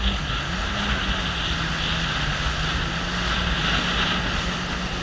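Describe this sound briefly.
Jet ski engine running at speed, its pitch wavering and now and then dipping sharply and recovering as the craft rides over the water. Rushing water and wind noise go with it.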